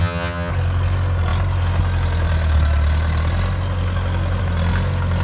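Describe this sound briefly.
Small crawler bulldozer's diesel engine running steadily as it pushes dirt fill.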